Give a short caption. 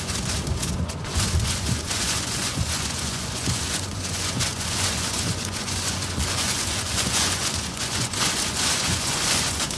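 Rain pelting a moving car's windshield and roof, heard inside the car, over a steady low rumble from the car on the wet road.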